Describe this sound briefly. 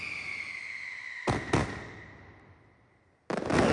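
Mascletà firecrackers.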